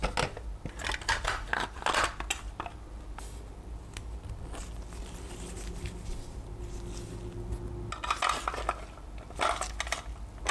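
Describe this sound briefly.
Small metal clicks, taps and scrapes as the sheet-metal tender of a Bing toy steam locomotive is handled and fitted together with tweezers, irregularly spaced.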